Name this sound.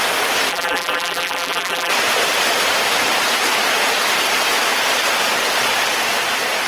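stream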